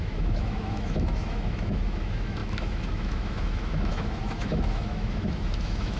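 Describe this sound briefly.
Steady low rumble of storm wind near a tornado, swelling and easing unevenly, with a few faint taps.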